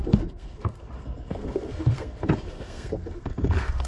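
Irregular knocks and thumps aboard a small fibreglass fishing boat at sea, over a low rumble.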